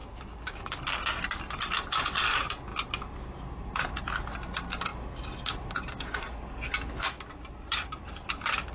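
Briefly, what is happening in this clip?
Toy ambulances clicking and clattering as they are picked up from a cardboard box and handled, with scrapes against the cardboard.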